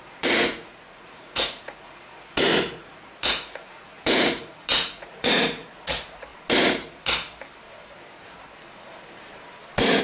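SNS QE-02 pneumatic quick exhaust valve fired again and again by a hand-worked slide valve, on air from a paintball tank regulated to 5 bar. Each shot is a sharp pop of released air with a short fading tail, about fifteen in all. They come in quick, irregular runs with a pause of a couple of seconds after the middle.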